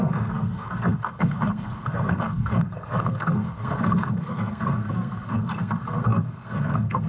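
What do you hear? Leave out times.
Wind rushing over the deck-mounted microphone and water hissing along the hull of a Fulcrum Rocket sailing dinghy under spinnaker. A steady rushing noise that flutters constantly, with no single event standing out.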